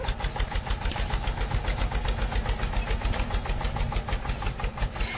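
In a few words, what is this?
engine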